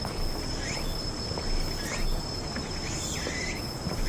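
Insects droning steadily at one high pitch, with short chirping calls recurring about once a second.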